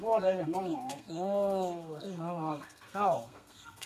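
A man talking in Hmong, his voice rising and falling from syllable to syllable, with some syllables drawn out.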